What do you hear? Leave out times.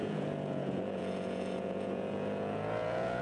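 Yamaha MT-07's parallel-twin engine through an aftermarket MIVV GP carbon exhaust, heard on board while riding. The revs climb and fall back several times as the bike accelerates, shifts and rolls off for bends.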